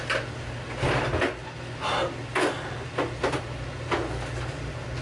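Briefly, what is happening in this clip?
Pan of noodles cooking on a lit gas burner.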